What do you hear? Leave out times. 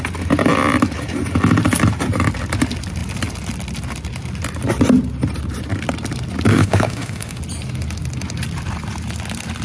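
Cardboard lid and plastic bucket being handled.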